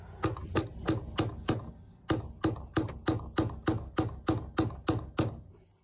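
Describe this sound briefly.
Hammer tapping a screwdriver used as a drift against a fuel pump's lock ring, driving the ring round over its ramps to lock the pump into the tank.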